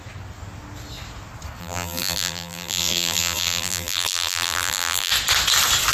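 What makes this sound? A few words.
spray paint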